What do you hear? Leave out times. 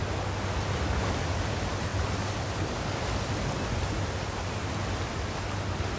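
Steady wind and sea noise: an even rush with a strong low rumble of wind on the microphone, over choppy water.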